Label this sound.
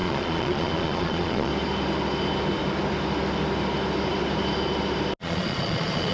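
truck engine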